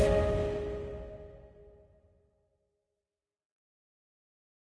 Game Reward
Designed sound meant to work as a game item pick up, bonus or reward feedback.
up, reward, pick, item, pick-up, jackpot, win, level-up, game, check-point, checkpoint